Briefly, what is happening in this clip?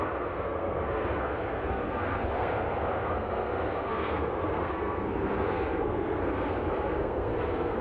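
Boeing 737-700's CFM56-7B turbofan engines running loud and steady as the airliner rolls out on the runway after landing.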